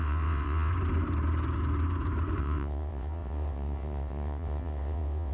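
Dirt-track race car engine idling with a steady low rumble. A hiss over it cuts off abruptly about two and a half seconds in.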